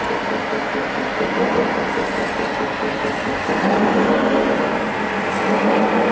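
Radio-controlled model truck running, a steady engine-like drone that changes in character about three and a half seconds in.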